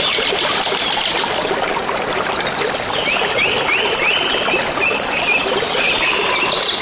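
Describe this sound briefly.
Birds singing over a steady rush of flowing water. The birdsong comes in short runs of chirps and trills.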